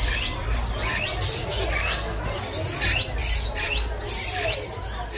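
Many small caged birds chirping together: short, high, rising squeaks overlapping several times a second, over a low steady rumble.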